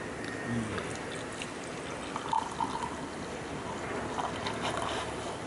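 Coffee poured from a glass server into a ceramic mug: a short sharp splash about two and a half seconds in as the stream reaches the cup, then a faint trickle.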